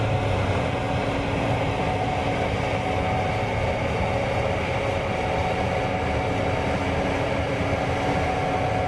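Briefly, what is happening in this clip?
Gleaner S96 combine harvester running while it harvests soybeans: a steady engine and threshing drone with a high whine on top.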